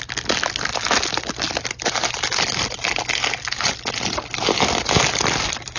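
Crinkling and crackling of a plastic trading-card pack wrapper being handled and torn open, a dense run of small crackles that stops near the end.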